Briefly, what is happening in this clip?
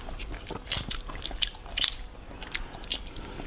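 Close-miked eating of shellfish in broth: shells crackling as they are pulled apart by hand, with biting, crunching and chewing in many short clicks.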